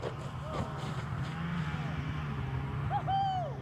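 People's voices calling out, with one clear rising-and-falling shout about three seconds in, over a steady low hum. A sharp click at the very start.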